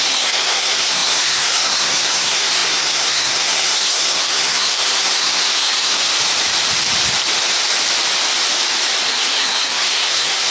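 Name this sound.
rain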